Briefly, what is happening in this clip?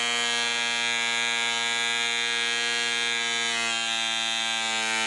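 AM 15 model-aircraft diesel engine running at speed on a test stand with its propeller turning, a steady high-pitched buzz.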